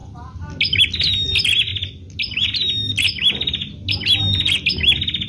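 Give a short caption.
Bar-winged prinia (prenjak) calling: quick bursts of sharp, high chirping notes repeated phrase after phrase with short gaps, over a steady low background rumble.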